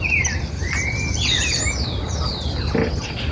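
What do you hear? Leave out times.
A dawn chorus: many birds chirping and calling at once, short rising and falling chirps overlapping without pause, over a steady low hum.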